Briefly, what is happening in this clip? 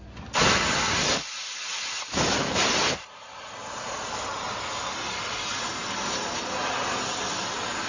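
Fiber laser cutting machine cutting 2 mm brass sheet.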